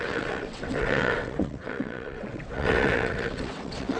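A person breathing hard and audibly, with a loud breath about every two seconds.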